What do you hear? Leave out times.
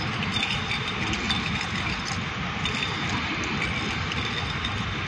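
Steady rumbling background noise of a large empty sports hall, with a few faint knocks now and then.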